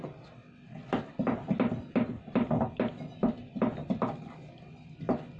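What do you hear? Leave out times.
A spoon knocking and scraping against the side of a mixing bowl while flour is stirred into cupcake batter by hand.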